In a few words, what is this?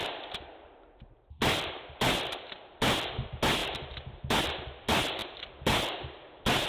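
shotgun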